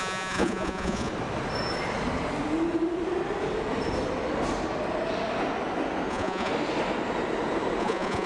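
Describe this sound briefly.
R46 subway train pulling out of a station.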